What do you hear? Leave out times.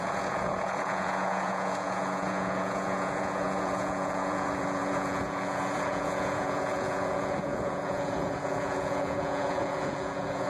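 Light helicopter in flight, its rotor and engine running steadily with a constant low hum.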